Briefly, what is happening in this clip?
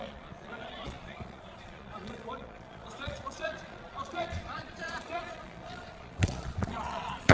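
Players' voices calling across a five-a-side football pitch, with a few sharp thuds of the football being struck late on.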